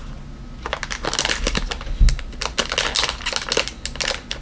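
Plastic snack wrapper crinkling and crackling in the hands as it is pulled at to tear it open, with a single dull thump about two seconds in.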